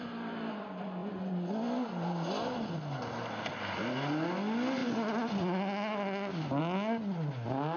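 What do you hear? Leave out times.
Rally cars passing one after another at full speed. Their engines rise and fall in pitch again and again as they rev up through the gears and drop back on each shift.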